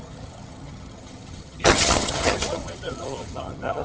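A single sharp knock about two seconds in, on a small video camera wrapped in foam and tape and heard through its own microphone, with a brief rattle dying away after it.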